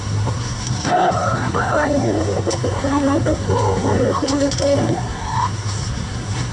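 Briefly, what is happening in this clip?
A flock of backyard hens and roosters clucking steadily.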